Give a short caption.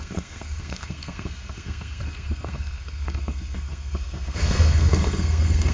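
Small propane grill burning at high flame to burn off old grease, a low steady rumble.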